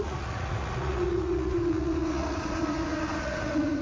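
A litre-class inline-four sportbike engine under way on track: its pitch climbs, breaks off about a quarter second in, then returns about a second in and slowly falls. Heavy wind rumble on the onboard camera runs under it.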